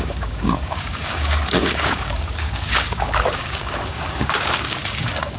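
A mesh strainer being scooped and dragged through shallow muddy swamp water among grass: irregular splashing and sloshing, with grass stems rustling. Bursts of low rumble near the start.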